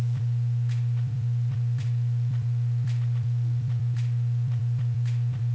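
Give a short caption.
A steady low hum: one unchanging tone with faint overtones, with faint light ticks scattered through it.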